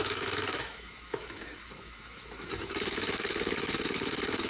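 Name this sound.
toy drill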